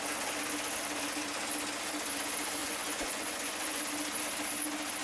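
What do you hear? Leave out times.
Motorized cassava grater running steadily while cassava is pushed into it and grated into mash: a steady drone under a dense grinding hiss.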